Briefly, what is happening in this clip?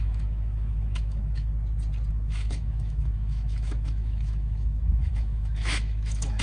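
A few short scraping strokes of knives on a scalded pig's skin as the hair is scraped off, heard over a steady low rumble.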